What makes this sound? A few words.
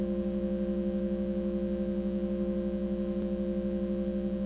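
organ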